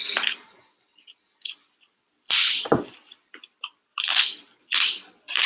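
Raw broccoli being snapped and crunched. A plastic bottle thuds down on a table at the start. A sharp crack comes about two and a half seconds in as a floret is broken off, then three loud crunching bites and chews near the end.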